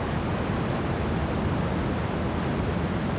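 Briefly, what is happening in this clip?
Whitewater rapid rushing, a steady, loud wash of churning water.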